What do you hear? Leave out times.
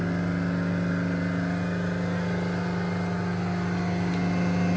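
Electric juicer's motor running steadily with a loud hum.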